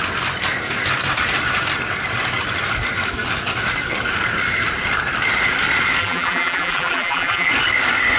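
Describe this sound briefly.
Battery-powered Plarail toy trains running on blue plastic track: the small motors and gearboxes give a steady whir, with light clicking and rattling from the wheels and the track joints.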